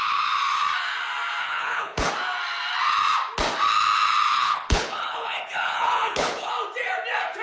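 Loud, distorted screaming with five sharp bangs about a second and a half apart.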